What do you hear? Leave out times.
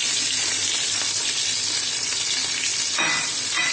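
Chopped onion, tomato, green chillies and ginger sizzling in hot oil in a pot, a steady hiss, while a wooden spatula stirs them.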